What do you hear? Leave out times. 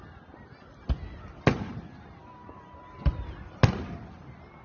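Aerial firework shells bursting overhead.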